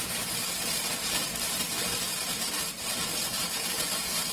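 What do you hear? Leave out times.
Lincoln Weld-Pak 100 wire-feed welder arc crackling steadily as a bead is pushed along a bevelled butt joint in flat bar.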